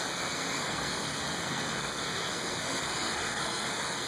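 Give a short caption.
Steady rain pouring down over a busy street, with traffic and a few short car-horn toots.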